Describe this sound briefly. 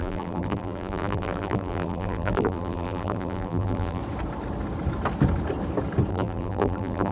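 Water splashing and dripping, with irregular knocks and clatter, over a low steady rumble.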